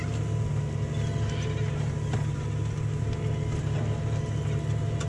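New Holland tractor's diesel engine running steadily under load, pulling a plough, heard from inside the cab: an even low drone with a faint steady whine above it.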